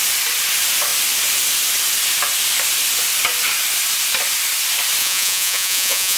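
Beef mince sizzling steadily as it browns in a frying pan with olive oil, with a spatula scraping and tapping against the pan every second or so as the meat is broken up and turned.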